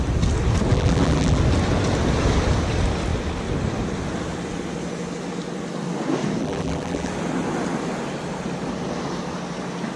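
Wind buffeting the microphone over the steady wash of the sea against the breakwater; the low wind rumble drops away about four and a half seconds in, leaving the water's hiss.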